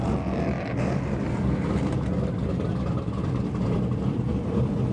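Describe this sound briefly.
Loud car engine running steadily with a deep, even note and no clear revving.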